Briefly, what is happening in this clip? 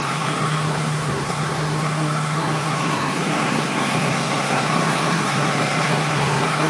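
A gasoline portable generator and an SUV's engine running steadily at idle, a constant mechanical hum with a few steady higher tones above it. The engine is idling while it takes in HHO gas for a carbon-cleaning treatment.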